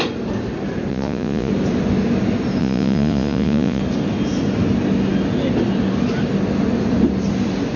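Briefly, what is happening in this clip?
LHB passenger coaches of an express train rolling slowly past close by.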